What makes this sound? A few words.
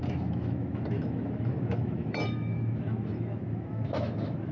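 wok spatula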